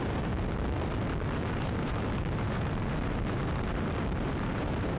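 Loud, steady wind rush buffeting the built-in microphone of a rear-facing camera bike light while the bicycle is being ridden.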